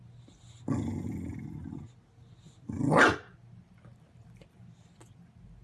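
English bulldog growling low for about a second, then giving one sharp loud bark a little after the middle.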